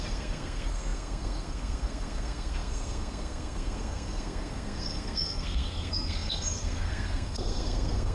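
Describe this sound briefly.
Scattered short, high-pitched chirps and whistles, some gliding down in pitch, over a steady low rumble.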